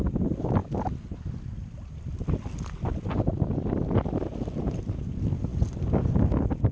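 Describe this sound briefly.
Wind buffeting the microphone in heavy, uneven gusts, over rustling and steps through salt-marsh grass and mud.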